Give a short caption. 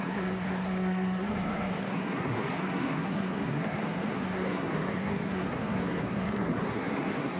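Sawdust grinder machine running: a loud, steady machine noise with a constant low hum, as the wood grinder and its cyclone dust collector work.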